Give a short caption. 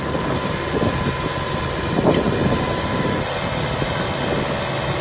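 Kubota KX161 mini excavator's diesel engine running while the boom is raised and the upper house is swung around.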